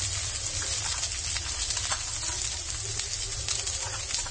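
Tapioca pearls, potato and green chillies sizzling faintly and steadily in oil in a steel kadhai over a low flame, with a few faint ticks and a low steady hum underneath.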